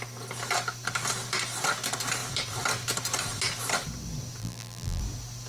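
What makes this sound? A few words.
parts handling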